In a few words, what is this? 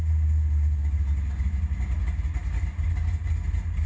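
truck engine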